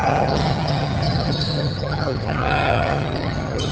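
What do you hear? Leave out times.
Basketball game sounds: spectators' voices throughout, with the ball bouncing on the hardwood court.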